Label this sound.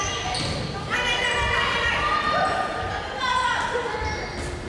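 volleyball game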